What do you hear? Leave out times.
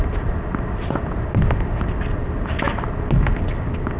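Tennis rally against a practice backboard: sharp pops of racket on ball.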